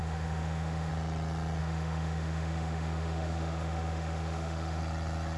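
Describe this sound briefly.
Two diesel tractors, a John Deere 5050 D and a New Holland 3630, running hard under heavy pulling load in a tug of war.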